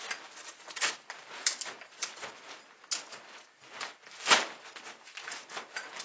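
Rods of a CheetahStand RB-120P/RB-90P softbox clicking into place in the speed ring as they are pulled open one after another: irregular clicks and knocks, the loudest about four and a half seconds in.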